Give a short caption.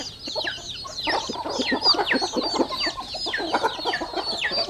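Chicks peeping rapidly and without pause.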